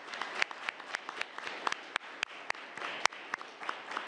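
Audience applauding: many hands clapping together, with a few louder single claps standing out from the patter.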